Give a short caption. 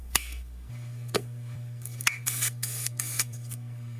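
A spray-paint can hissing in several short bursts over a stencil, after a few sharp clicks.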